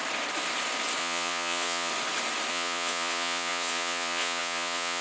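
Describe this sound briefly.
Steady hiss of falling rain, even throughout, with a faint steady tone underneath.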